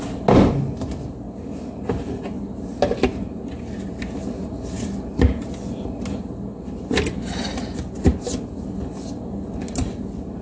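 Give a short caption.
Scattered clicks and knocks of ingredients and utensils being handled around a glass blender jar.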